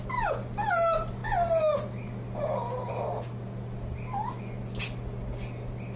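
A pug yipping and whining excitedly, a quick run of about four short cries that fall in pitch over the first two seconds, then quieter with one more brief cry.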